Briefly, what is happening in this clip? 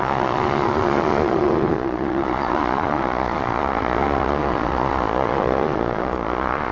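Steady motorway traffic.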